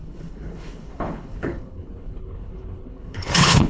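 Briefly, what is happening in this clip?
A few faint clicks.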